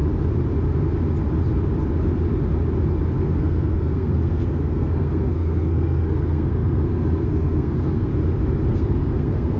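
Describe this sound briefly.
Steady cabin noise inside an Airbus A220 in flight: a deep, even drone from its Pratt & Whitney PW1500G geared turbofan engines and the airflow past the fuselage, with a faint steady tone above it.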